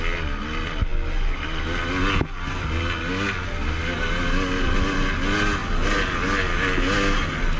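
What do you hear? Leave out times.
KTM dirt bike engine revving up and down over and over under throttle.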